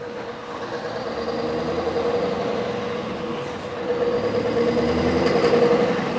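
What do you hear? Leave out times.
Lorry approaching on the motorway, its steady whine growing louder.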